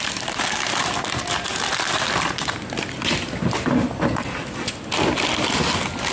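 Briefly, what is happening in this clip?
Thin clear plastic bag crinkling and rustling, with irregular sharp crackles, as hands handle it and cut it open with scissors.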